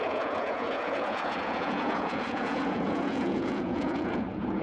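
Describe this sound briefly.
Eurofighter Typhoon's twin jet engines: a loud, steady roar of jet noise as the fighter flies overhead and climbs away.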